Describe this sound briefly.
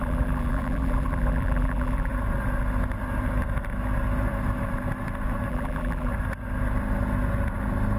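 Riding lawn mower engine running steadily up close under way, its note shifting a little now and then.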